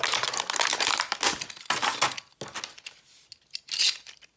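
Thin clear plastic packaging bag crinkling and crackling as a plastic Beyblade launcher is pulled out of it, for about two and a half seconds. Then a few scattered clicks, with a sharper click about four seconds in, as the hard plastic launcher is handled.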